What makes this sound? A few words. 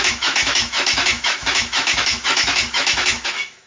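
motorcycle starter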